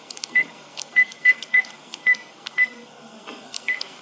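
Mobile phone keypad beeping as a number is dialled: about eight short beeps of the same pitch at an uneven pace, each with a faint key click.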